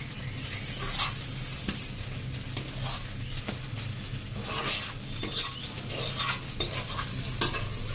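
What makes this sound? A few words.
spatula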